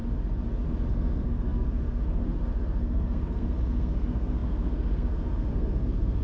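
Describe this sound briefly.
Steady rumble and road noise of a car being driven at speed.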